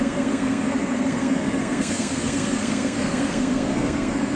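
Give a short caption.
Moscow Metro 81-717 train.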